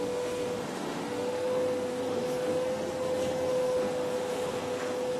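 A steady mid-pitched hum over quiet room noise, with a few faint ticks of a marker writing on a whiteboard.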